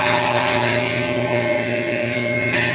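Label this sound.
hair clippers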